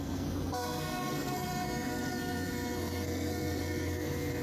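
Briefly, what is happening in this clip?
Loram rail grinder sounding its multi-chime air horn in the long, long, short, long pattern of a grade-crossing signal.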